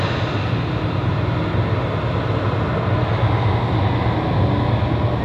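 Steady, loud low rumble of heavy engines, with an even hiss over it.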